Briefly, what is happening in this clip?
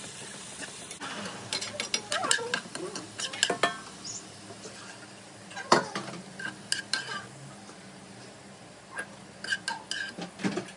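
Sliced onions sizzling as they fry in oil in a kadai, stirred and lifted with a slotted spatula that scrapes and knocks against the pan.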